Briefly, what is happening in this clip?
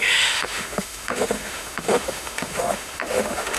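Stone pestle pounding and grinding wet chili sauce in a stone mortar: wet mashing and scraping.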